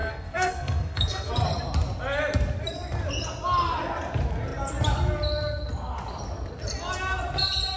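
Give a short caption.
Basketball being dribbled and bouncing on the hardwood court of a large gymnasium during a game, with voices of players and spectators throughout.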